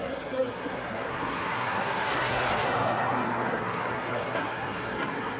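Road traffic on a city street: a car drives past close by, its tyre and engine noise swelling to a peak about halfway through and then fading, over a low steady hum.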